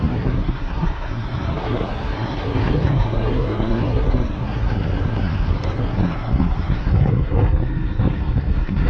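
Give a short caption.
Jeep Wrangler driving a dirt trail, with a steady rumble of tyres on gravel and engine, and wind on the exterior microphone.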